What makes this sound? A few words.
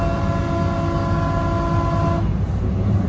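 train horn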